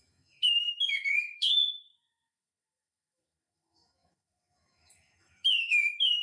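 Chestnut-capped thrush singing two short phrases of quick whistled notes, about half a second in and again about five and a half seconds in, with a pause between them.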